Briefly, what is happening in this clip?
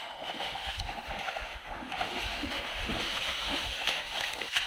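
Water splashing and pouring off a cast net as it is hauled up out of shallow creek water, with sloshing from a person wading.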